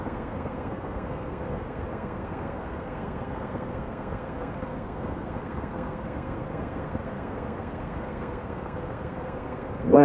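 Steady, even background noise with no distinct sounds in it.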